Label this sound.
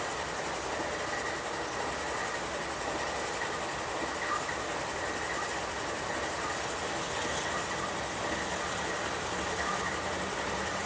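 freight train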